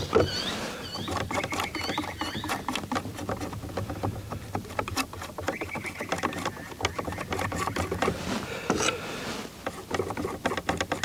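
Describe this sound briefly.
Steel palette knife scraping and dabbing thick paint across a stretched canvas: a continuous run of small scratchy clicks and rasps.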